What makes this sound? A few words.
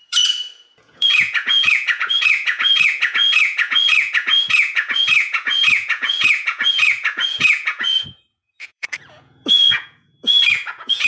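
francolin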